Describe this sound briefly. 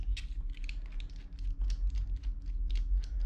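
Irregular small clicks and rattles of hands handling a precision screwdriver kit, picking through its metal bits in the open case and fitting one to the screwdriver, over a faint steady hum.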